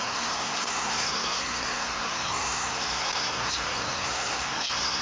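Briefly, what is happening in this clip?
Insects chirping in an even, pulsing rhythm with a few scattered sharp clicks.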